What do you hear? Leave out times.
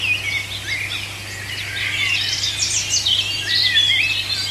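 Small garden birds chirping and twittering, many short overlapping calls.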